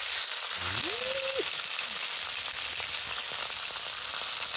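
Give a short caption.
Meat sizzling as it is laid on a hot cooking surface over the fire.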